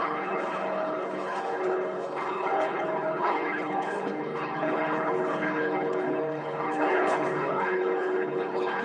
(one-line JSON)
{"title": "Marché, Bourgueil, France - Brocante bells", "date": "2014-08-03 11:33:00", "description": "During the brocante (second hand/antiques) market in Bourgueil the church started tolling this tune. At first I stood outside the church and then walked under the covered market place, where you can hear brief sounds of people's conversations.\nRecorded with ZOOM-H1, edited with Audacity's high-pass filter to reduce wind noise.", "latitude": "47.28", "longitude": "0.17", "altitude": "47", "timezone": "Europe/Paris"}